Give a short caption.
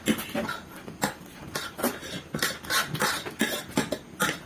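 Eating sounds: metal forks clicking and scraping against ceramic plates.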